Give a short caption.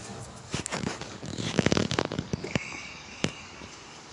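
Handling noise.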